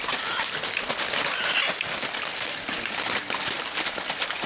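Dry leaf litter and twigs crackling and rustling: a close, dense run of sharp snaps and rustles.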